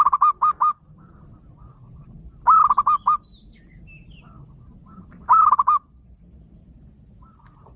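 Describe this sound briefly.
Zebra dove (perkutut) cooing.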